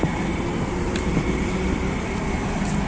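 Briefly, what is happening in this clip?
Steady hum of distant road traffic.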